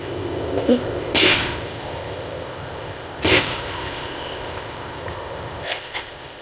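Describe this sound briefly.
10-ball Roman candles firing ball after ball.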